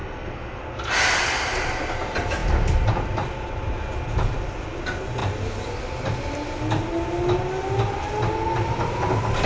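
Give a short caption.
Seibu 2000 series electric train pulling away and accelerating, heard from inside the car above the line breaker.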